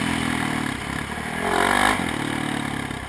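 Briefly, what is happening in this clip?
ATV engine revving up and down as the quad is ridden along a dirt trail.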